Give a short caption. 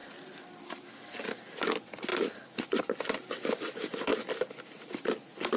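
Spice-coated fish sliding and knocking inside a plastic bucket as it is shaken by hand to coat them in the chilli and turmeric marinade.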